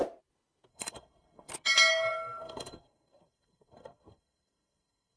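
Bare circuit boards knocking together as they are handled. There are a few sharp clicks, then about two seconds in a louder knock that rings for about a second with a metallic ding. Softer clicks follow around four seconds in.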